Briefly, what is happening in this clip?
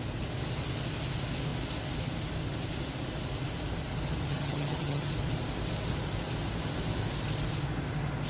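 A vehicle driving.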